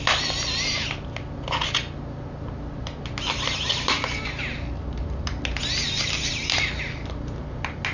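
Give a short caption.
Thin metal pry tool scraping and prying at the casing of a small Sony MP3 player to open it.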